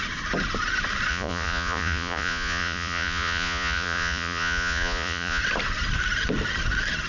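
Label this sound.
water lapping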